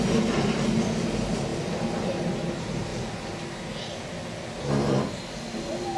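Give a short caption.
Inside a KiHa 40-series diesel railcar running through curves: steady engine and wheel-on-rail rumble.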